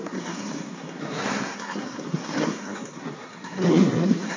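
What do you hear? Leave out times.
Skis hissing and scraping over snow during a downhill run, swelling in short surges with each turn, mixed with wind rushing over the microphone.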